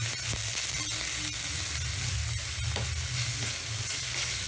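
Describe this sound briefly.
Ground beef sizzling as it is stir-fried in a wok, with a metal spoon scraping and clinking against the pan now and then.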